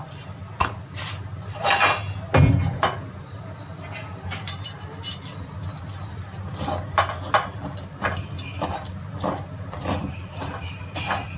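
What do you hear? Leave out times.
Scattered clicks and light knocks of a roti being cooked on an iron tawa and turned over a gas burner, over a steady low hum.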